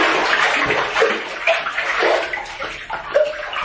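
Coca-Cola sloshing and splashing in a bathtub as a person ducks under it.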